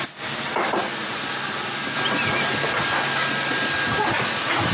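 Steel pipe clamps being cranked tight by hand on a wooden table frame: a few sharp knocks and clicks, the loudest about a second in, over a steady hiss.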